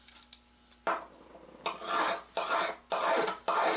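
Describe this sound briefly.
A hand file scraping along a scissor blade to sharpen dull scissors: a few scattered strokes.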